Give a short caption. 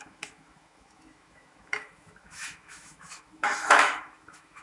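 A metal knife scraping and clicking around the inside of a metal springform cake pan to loosen the baked cake's edges.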